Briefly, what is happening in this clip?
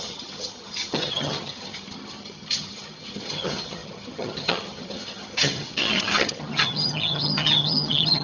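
A group of people whooping and shrieking in short high-pitched bursts.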